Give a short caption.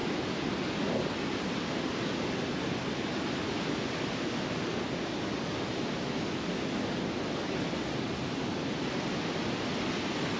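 Merced River whitewater rushing over granite and pouring over the brink of Nevada Fall: a steady, loud rush of water.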